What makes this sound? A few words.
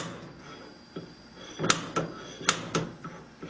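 slide hammer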